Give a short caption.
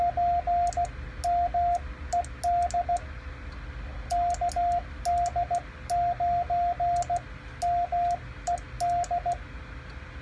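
Morse code sidetone from a radio transceiver, a single beep keyed on and off in quick dits and dahs by a Vibroplex iambic paddle sending a CQ call over and over. The paddle's contacts click sharply throughout.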